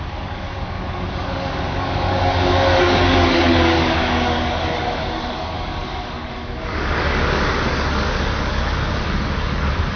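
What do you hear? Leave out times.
Emergency vehicles driving along a motorway, with steady engine and tyre noise.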